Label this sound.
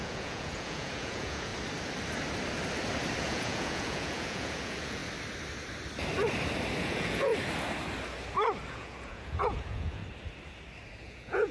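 dog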